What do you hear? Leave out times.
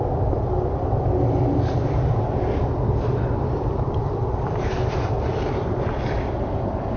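Steady low outdoor background rumble in the woods.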